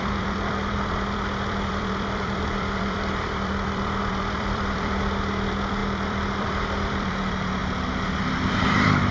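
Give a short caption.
Motorcycle engine running steadily while riding, a low even drone under a steady hiss.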